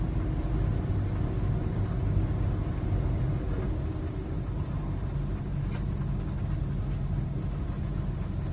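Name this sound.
car interior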